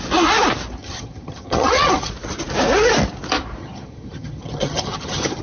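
Zip of a fabric packing cube being pulled open around its edge in three long rasping strokes about a second apart, with a sharp click a little after halfway.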